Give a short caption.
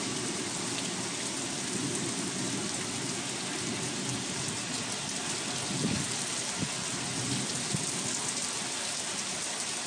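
Steady rain hissing and pattering with thunder rumbling low.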